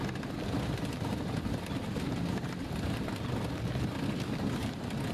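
Dog treadmill running under a trotting bulldog: a steady, dense mechanical noise with faint quick ticks of footfalls on the deck.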